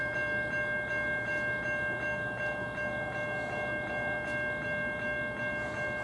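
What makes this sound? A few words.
crossing bell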